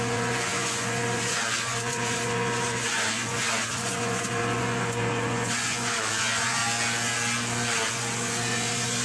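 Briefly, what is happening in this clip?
Electric forage chopper running steadily while bundles of green grass stalks are fed into it, with repeated chopping bursts as the blades cut.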